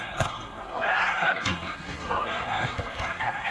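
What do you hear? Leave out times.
Players shouting and calling to each other during a small-sided football game, with repeated sharp thuds of the ball being kicked, a few of them loud.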